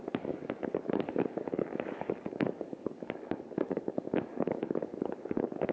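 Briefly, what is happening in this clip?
Many fireworks going off at once across a town: a dense, continuous barrage of overlapping bangs, cracks and pops with no pause.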